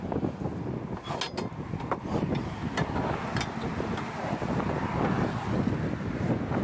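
Wind buffeting a phone microphone over the steady rush of motorway traffic, with scattered short clicks.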